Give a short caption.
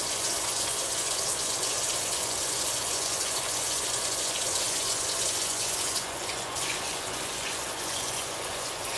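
Kitchen tap running hard into a sink, the water most likely rinsing the bell peppers.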